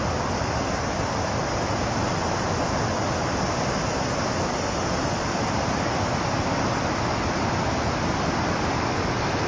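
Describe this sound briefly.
Large river weir in high flow: water rushing through the open weir gates and tumbling down the apron as white water, a steady, even rush with no let-up.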